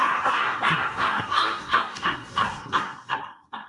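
A woman laughing hard in a run of breathy bursts, a few a second, that weaken and trail off near the end.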